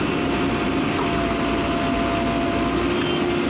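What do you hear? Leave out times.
Mahindra Earthmaster backhoe loader's diesel engine running steadily under load as the backhoe arm digs soil, with a whine that comes and goes and a few short clanks.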